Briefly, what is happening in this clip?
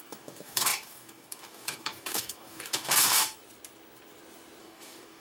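Sheet-metal top cover of a Sony CV2000 reel-to-reel video recorder being handled and lifted off: a few separate metal clinks.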